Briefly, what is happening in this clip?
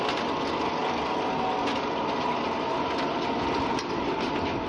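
Continuous peanut frying machine running, with its gas burner and stainless steel mesh-belt conveyor.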